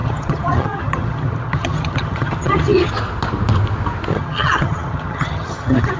Krupp-Park, Berthold-Beitz-Boulevard, Essen, Deutschland - essen, thyssen-krupp park, soccer playground
Im neu eingerichteten Thyssen-Krupp Park an einem Ballspielplatz. Der Klang von fussballspielenden Kindern. Im Hintergrund Fahrzeuggeräusche.
Inside the new constructed Thyssen-Krupp park at a ball-playground. The sound of children playing soccer. In the distance motor traffic.
Projekt - Stadtklang//: Hörorte - topographic field recordings and social ambiences
Essen, Germany, 19 April, 15:30